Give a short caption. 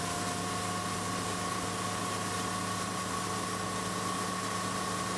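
Outboard motor of a bass boat running at speed, a steady engine drone over the rush of wind and water.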